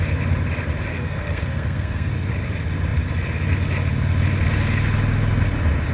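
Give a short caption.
Harley-Davidson FXRDI V-twin engine running steadily as the motorcycle rides along a village road, with wind noise on the microphone.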